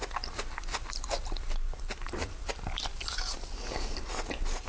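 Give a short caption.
Foam ice being bitten and chewed, a dense run of sharp, crackling crunches.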